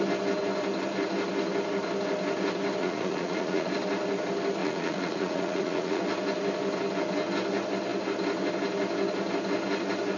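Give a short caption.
South Bend metal lathe running under power with a steady gear-train hum while single-point cutting a 1-inch UNS thread on a steel arbor.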